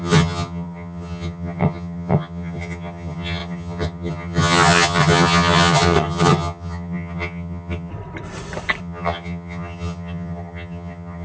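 A mouthful of candy corn being chewed: scattered small clicks and mouth noises, with a louder, noisier stretch about four and a half seconds in that lasts about two seconds.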